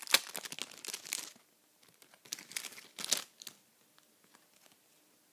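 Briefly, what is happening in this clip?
A Match Attax card packet's plastic wrapper being torn open and crinkled by hand.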